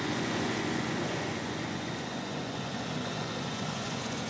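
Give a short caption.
Engine of a MacTrac compact carrier running steadily while driving its hydraulic 175 cm mower deck.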